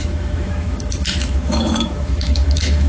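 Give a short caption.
Pomegranate arils being picked by hand from the pith and dropping into a glass bowl: irregular crisp clicks and crackles, some in quick clusters, over a steady low hum.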